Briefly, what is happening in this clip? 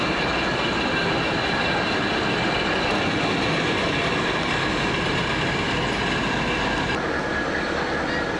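Engine of a small 1936 Windhoff Kö I diesel shunting locomotive running steadily, with a steady high whine over the engine noise.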